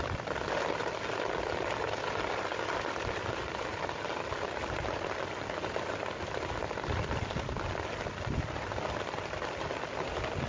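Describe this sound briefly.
Heavy rain falling on grass and a shallow puddle, a steady hiss of drops.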